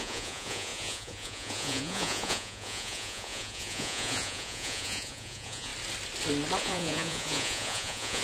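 Clear plastic garment bags crinkling and rustling as clothes are handled and pulled out of their packaging, with short, quiet bits of voice about one and a half seconds in and again around six and a half seconds in.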